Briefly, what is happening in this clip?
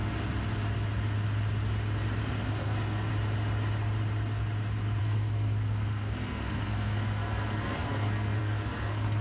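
Propeller aircraft's engines and propellers heard from inside the cockpit in flight: a loud, steady drone with a strong low hum that wavers briefly a few times.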